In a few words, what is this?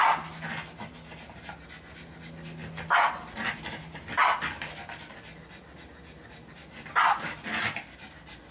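dog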